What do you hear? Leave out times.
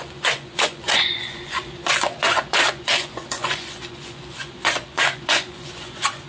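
A tarot deck being shuffled by hand.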